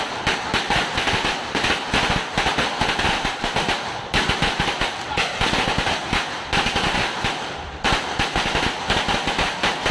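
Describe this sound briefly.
A 1,000-shot firecracker belt (sawa) going off in a long, rapid string of sharp bangs, machine-gun fast, with a few momentary lulls.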